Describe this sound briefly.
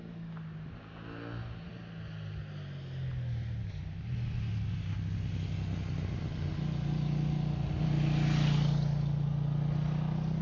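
Road vehicle engines passing on a mountain road, their pitch climbing and dropping with changing revs.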